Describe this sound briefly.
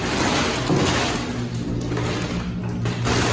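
Clear plastic bag rustling and crinkling as it is pulled off a boxed battery pack, in a few uneven swells.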